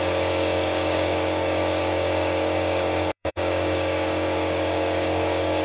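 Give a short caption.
A motor runs with a steady mechanical hum while a pressurised engine-flush canister feeds cleaning fluid into the engine. The sound cuts out abruptly for an instant several times.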